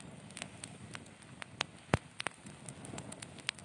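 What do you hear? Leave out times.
Campfire crackling.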